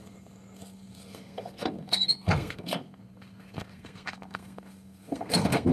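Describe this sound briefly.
Handling noise from a phone camera whose lens is covered by a finger.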